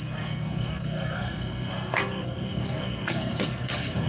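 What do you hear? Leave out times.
Crickets chirping in a steady, fast-pulsing high trill, with a few sharp clicks.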